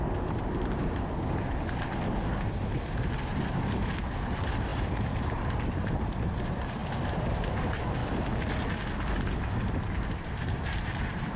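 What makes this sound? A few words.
wind noise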